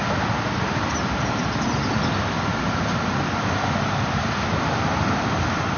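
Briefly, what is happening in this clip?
Steady road-traffic noise with a low, uneven rumble.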